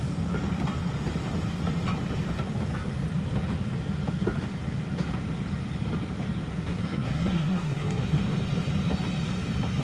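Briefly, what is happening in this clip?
A train of passenger coaches rolling past on the rails: a steady low rumble of the wheels.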